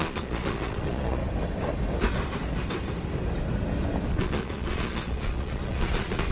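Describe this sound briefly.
Freight cars of a mixed manifest train rolling past close by: a steady rumble of steel wheels on rail with a repeated clickety-clack as the wheel trucks pass.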